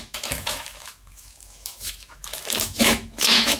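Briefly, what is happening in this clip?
Crunchy slime full of foam beads being squeezed, folded and stretched by hand, crackling and popping in repeated bursts, with a few short pauses between handfuls.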